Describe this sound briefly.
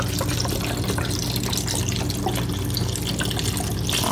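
Chicken stock pouring from a carton into an Instant Pot's steel inner pot onto dry pasta shells.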